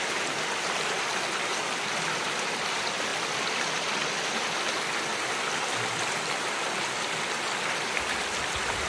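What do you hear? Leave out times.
Shallow mountain creek running over rocks: a steady rush and babble of flowing water.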